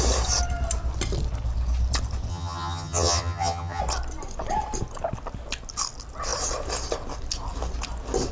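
Wet squelching and smacking of fermented water rice being mixed and eaten by hand, with chewing and lip clicks, a loud wet squelch at the start. A few short high-pitched whines break in.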